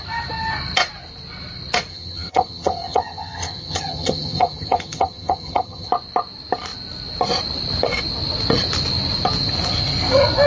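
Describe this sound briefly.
Cleaver chopping peeled garlic on a wooden cutting board.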